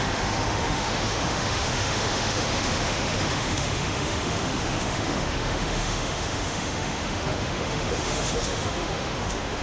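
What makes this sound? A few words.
road traffic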